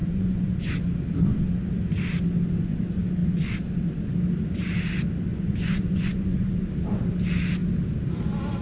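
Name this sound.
spray paint can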